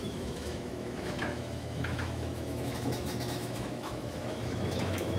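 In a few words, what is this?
garage door opener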